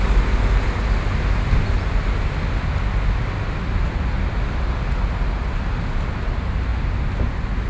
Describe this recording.
walking on the Road, Traffic Sound, To the east direction of travel, Sony PCM D50+ Soundman OKM II